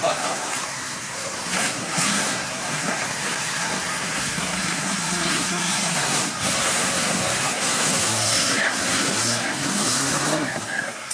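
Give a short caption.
Nissan Patrol 4x4's engine revving hard under load as it claws up a steep muddy slope, the revs surging up and down again and again.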